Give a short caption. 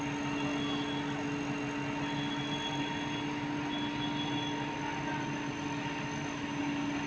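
Truck-mounted hydraulic mobile crane's diesel engine running steadily, a constant even hum that does not change.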